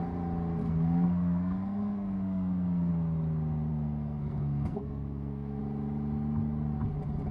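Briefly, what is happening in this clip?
BMW E36 323i straight-six on its stock exhaust, heard from inside the cabin, accelerating hard.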